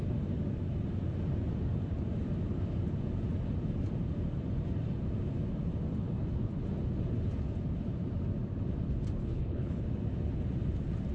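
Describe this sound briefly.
Steady low rumble of a car on the move: tyre and road noise with wind, heard from inside the cabin.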